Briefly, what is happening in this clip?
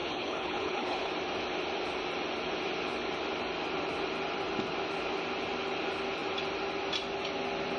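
Steady machinery noise of a copper-melting furnace shop.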